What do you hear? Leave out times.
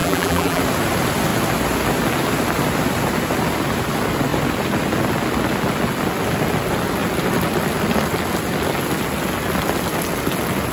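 Heavy rain pouring steadily onto corrugated metal roofs and foliage.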